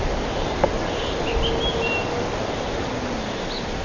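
A few short, high bird chirps, about one and a half seconds in and again near four seconds, over a steady outdoor hiss of wind or moving water.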